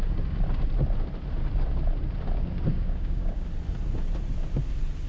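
Low, steady rumble of a truck driving, heard from inside the cab, with wind buffeting the microphone and a few light knocks.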